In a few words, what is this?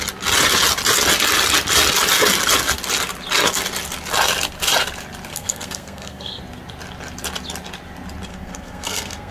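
plastic bag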